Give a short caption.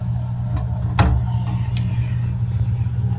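Scattered small clicks and taps over a steady low hum.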